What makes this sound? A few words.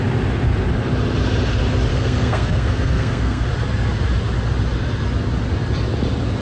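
truck engine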